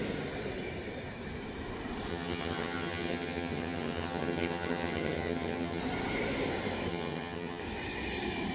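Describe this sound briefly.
Passenger coaches of a departing PKP Intercity train rolling past close by.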